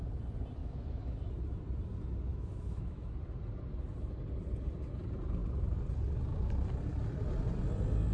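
Steady low rumble of road and engine noise heard from inside a moving car's cabin, a little louder in the last few seconds.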